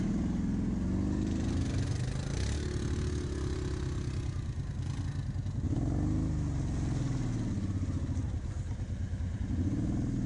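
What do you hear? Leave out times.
V-twin ATV engine heard from on board, revving up and down over and over as the quad works through mud and climbs a dirt track.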